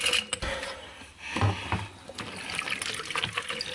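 Water trickling and pouring into a large insulated tumbler, with a few light clinks.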